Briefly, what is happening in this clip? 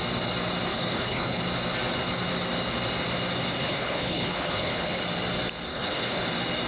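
Hyundai-Kia SKT21LMS CNC turning centre running with a steady hum.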